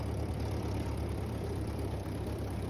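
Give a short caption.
Farmall B tractor's four-cylinder gasoline engine running steadily while it drives a Woods belly mower through grass, heard from the driver's seat. The sound is an even, deep drone with no change in pace.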